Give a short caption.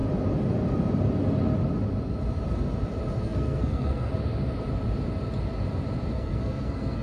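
Cabin noise of an Airbus A321 taxiing.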